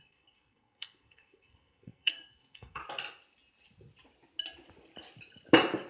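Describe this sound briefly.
Scattered clinks, taps and knocks of tableware: dishes, a sauce bottle and utensils being handled on a wooden table. They come at irregular moments, each brief.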